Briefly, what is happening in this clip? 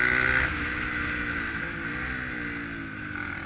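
Honda CRF150F dirt bike's single-cylinder four-stroke engine under way on a trail ride.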